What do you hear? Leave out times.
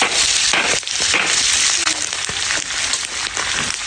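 Corn kernels and vegetables sizzling in a large wok over a wood fire while being stirred, with many sharp crackles and pops throughout.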